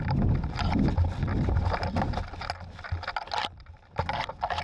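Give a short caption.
Someone moving fast through dry leaf litter and underbrush, with footsteps crunching, twigs and branches brushing past, and knocks and rattles of the camera mounted on an airsoft gun's barrel.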